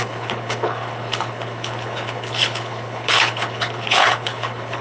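Foil wrapper of a trading-card pack being torn open and crinkled, with light clicks of cards being handled. The two louder crinkles come about three and four seconds in.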